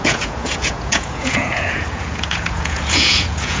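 Light handling noise: a few scattered clicks and knocks, and a brief rustle about three seconds in, over a faint low hum.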